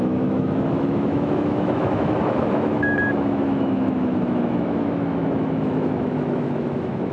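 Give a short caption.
2021 Aprilia Tuono V4 1100's V4 engine under way, its revs rising and falling over and over.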